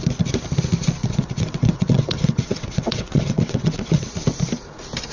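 Close handling noise: a run of soft, irregular knocks and rubbing of hands working an object right at the microphone, with two sharp clicks about two and three seconds in. It settles down near the end.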